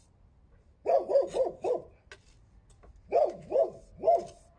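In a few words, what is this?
dog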